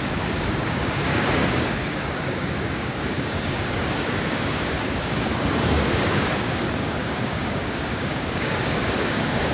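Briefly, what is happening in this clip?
Small waves breaking and washing up on a sandy beach.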